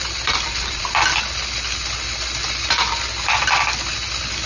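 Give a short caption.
LEGO Great Ball Contraption rotating-platform module running: a steady high whir from its motor and gearing.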